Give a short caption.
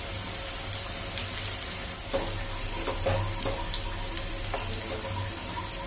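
Spinach-and-gram-flour koftas deep-frying in hot oil: a steady sizzle with scattered crackles and pops, stirred with a wooden spatula.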